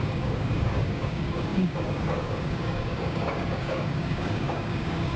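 Steady factory-floor noise: a low hum of ventilation and machinery with a hiss over it and a few faint scattered clatters.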